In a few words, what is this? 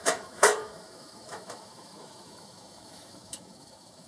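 rotisserie griller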